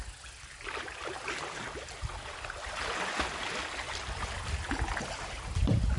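Water splashing and lapping as a canoe is paddled past close by and a swimmer strokes through the lake. Wind buffets the microphone near the end.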